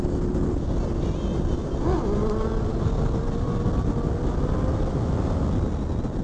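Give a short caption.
Motorcycle riding at speed: loud wind rush on the microphone.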